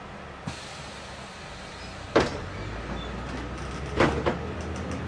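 City bus heard from inside: engine and road drone with a brief hiss, then a loud knock about two and a half seconds in, after which the engine runs louder; two more knocks follow near the end.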